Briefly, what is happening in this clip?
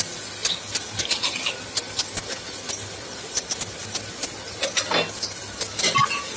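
A metal spoon stirring chopped onion in a pan on a gas stove, clinking and scraping against the pan.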